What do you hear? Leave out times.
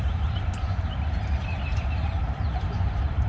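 Hens clucking over a steady low rumble.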